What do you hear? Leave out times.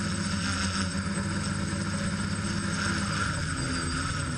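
DJI F550 hexacopter's brushless motors and propellers running in a steady, multi-tone buzz, heard from the camera on its frame.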